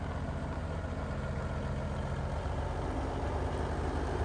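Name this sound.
truck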